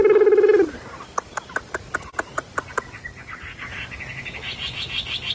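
Chinese hwamei singing: a run of sharp clipped notes, about six a second, then a fast high trill that grows louder toward the end. A loud buzzy call, the loudest sound, fills the first second.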